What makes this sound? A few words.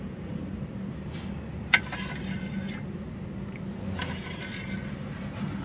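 spoon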